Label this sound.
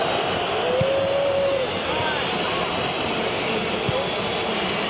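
crowd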